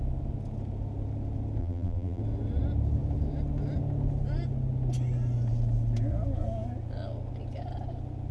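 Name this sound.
car engine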